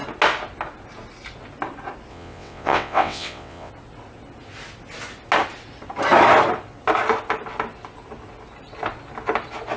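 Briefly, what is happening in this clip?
Irregular handling noises: scattered small taps, clicks and rubs as wires and a small connector are handled on a work surface.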